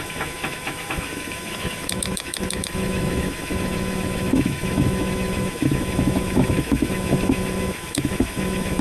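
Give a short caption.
Computer mouse clicks and keyboard typing.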